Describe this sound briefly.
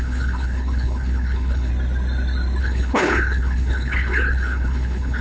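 Truck-mounted borewell drilling rig running with a steady low drone. Sharp knocks come at intervals.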